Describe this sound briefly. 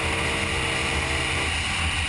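Supercharged (blown) drag hydroplane engine running loud at low speed, with water and wind rushing past.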